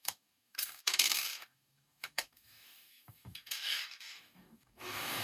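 Hasbro Fire Spirit's Snowy Snack Salamander toy being pressed and handled: several sharp clicks, then short crackly, jingly bursts of sound, with a longer burst about five seconds in.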